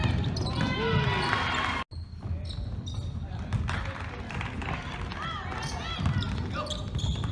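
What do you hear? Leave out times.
Basketball being dribbled on a hardwood gym floor during a game, with players' and spectators' voices calling out.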